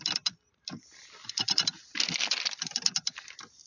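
Hand-operated ratchet rail drill working a bit into a steel rail's web: quick runs of sharp metallic ratchet clicks as the lever is worked back and forth, with a short pause about half a second in and busier clicking from about a second on.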